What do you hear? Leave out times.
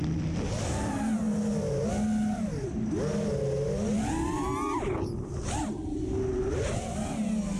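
Freestyle FPV quadcopter's brushless motors and propellers whining.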